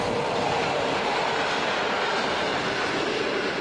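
Train running over a level crossing: a loud, steady rumble of wheels on the rails.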